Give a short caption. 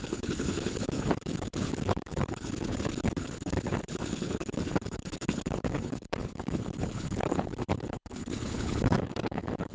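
CH-47 Chinook tandem-rotor helicopter hovering low, its twin turbine engines and two rotors making a loud, steady, heavy drone with a thin high whine over it, and the rotor wash buffeting the microphone.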